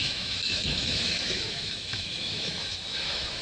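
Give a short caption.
Skateboard wheels rolling on a concrete skatepark floor.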